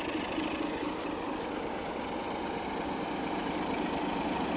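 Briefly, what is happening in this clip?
A diesel locomotive hauling a passenger train approaches and passes close by.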